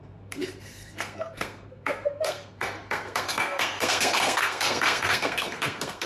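Several people applauding by hand: a few scattered claps start about half a second in, build into dense overlapping applause, and thin out near the end.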